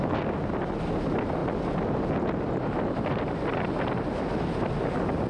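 Wind blowing hard across the microphone on the open deck of a moving ferry: a steady, loud rushing noise with no let-up.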